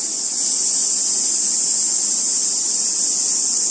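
A chorus of cicadas in the trees, a dense, steady, high-pitched buzz that holds at the same level throughout.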